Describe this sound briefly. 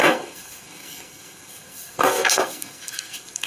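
Hand tools, pliers and wire cutters, being handled on a hard worktable.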